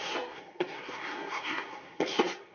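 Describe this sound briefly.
A spatula scraping and stirring thick spice masala around a metal pot as the masala is fried, with a rasping scrape on each irregular stroke.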